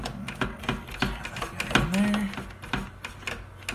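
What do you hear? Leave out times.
Irregular small clicks and taps of plastic and metal parts as the mounting bolt with its rubber washers is fitted by hand into the Humminbird Ice 35 fish finder's head-unit bracket.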